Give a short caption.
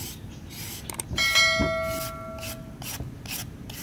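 Quick scraping strokes of a hand vegetable peeler stripping a carrot.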